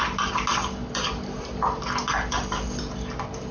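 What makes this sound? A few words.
spoon and bowl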